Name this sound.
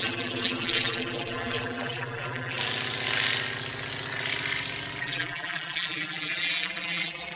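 biplane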